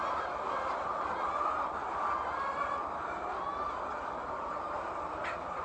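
A large flock of hens clucking and calling together in a steady, dense chatter.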